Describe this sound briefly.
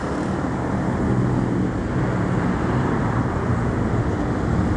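Street traffic: a steady wash of road noise with several cars passing one after another, each swelling and fading.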